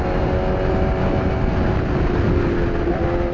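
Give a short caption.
Motorcycle riding at road speed: heavy wind rush over the onboard camera, with the engine's steady hum underneath.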